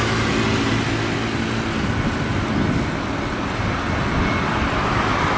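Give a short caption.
Rimbun Air Boeing 737 jet airliner on approach to land, its engines giving a steady roar with a high whine.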